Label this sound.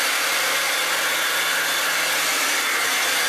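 hair dryer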